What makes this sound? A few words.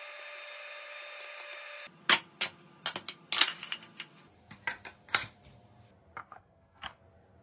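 wooden trays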